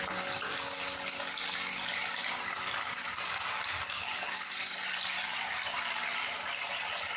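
Bitter gourd and potato pieces sizzling in hot oil in a wok: a steady frying hiss dotted with small crackles.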